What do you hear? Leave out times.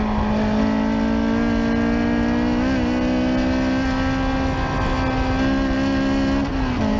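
Ariel Atom's engine heard from the open cockpit on track, pulling hard with its pitch climbing and dropping sharply at each upshift.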